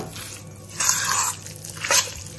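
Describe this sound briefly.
A spoon mixing a creamy chicken, mushroom and corn salad dressed with sour cream and mayonnaise in a bowl: repeated wet squishing strokes, with a few clicks of the spoon against the bowl.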